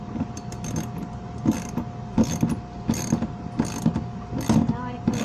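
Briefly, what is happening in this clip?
Ratchet wrench clicking as a bolt through a plastic wagon bed is tightened.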